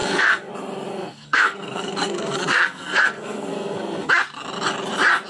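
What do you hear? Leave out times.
Chihuahua howling with its muzzle raised: long, wavering, drawn-out notes broken by frequent short, sharp yips.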